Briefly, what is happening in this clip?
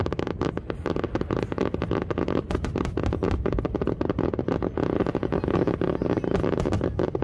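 Fireworks going off in rapid succession.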